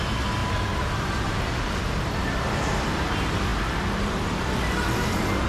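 Steady street traffic: vehicle engines and tyres making a continuous low rumble.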